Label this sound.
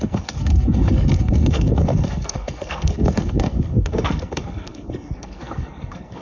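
horse hooves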